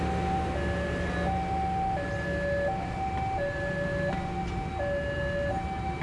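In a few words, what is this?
level crossing alarm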